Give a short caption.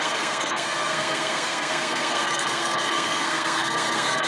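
Reel loader truck's engine and hydraulic system running steadily, a constant hum with a whine, as the hydraulic arms lift a loaded cable reel.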